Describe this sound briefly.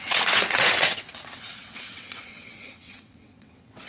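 Packing materials being handled: plastic wrap crinkling and tearing and styrofoam inserts rubbing and scraping.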